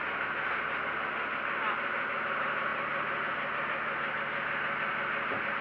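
Steady drone of a fishing boat's engine under a constant rushing hiss of wind and sea.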